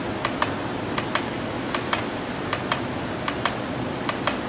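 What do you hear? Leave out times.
Steady clock-like ticking.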